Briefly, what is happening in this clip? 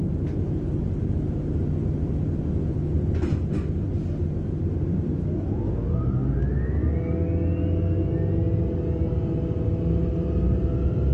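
2009 Orion VII NG hybrid bus with BAE HybriDrive heard from on board.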